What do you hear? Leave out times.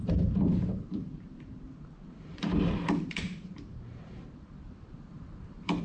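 Cordless drill run in three short bursts, with a steady high whine, as a small pilot hole is drilled into stubborn sheet metal for a gooseneck plug screw. Sharp knocks and clunks of handling come in between.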